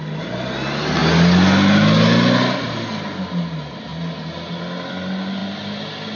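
Porsche 944 coupe driving past close by, its four-cylinder engine loudest about two seconds in, then pulling away up the road with the engine note rising and dropping.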